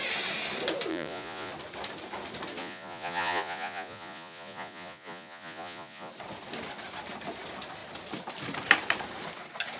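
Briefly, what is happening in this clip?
A flock of pigeons cooing while they feed on grain in a loft.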